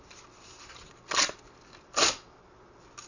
Sound effects > Objects / House appliances
PAPRRip-Blue Snowball Microphone, CU Cardboard, Assorted Nicholas Judy TDC
Assorted cardboard rips.
assorted, foley, Blue-brand, rip, cardboard, Blue-Snowball